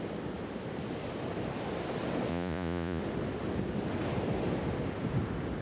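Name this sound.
ocean water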